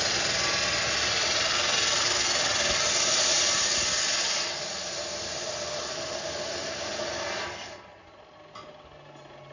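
Abrasive chop saw cutting galvanized steel channel: a loud, steady grinding hiss that drops back about four and a half seconds in as the disc finishes the cut, the motor runs on more quietly, and it stops about seven and a half seconds in, leaving a few light clicks.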